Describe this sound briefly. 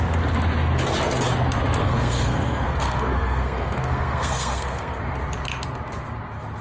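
Ratchet wrench working the clutch pressure-plate bolts on a Yamaha YZ250, giving scattered light metal clicks.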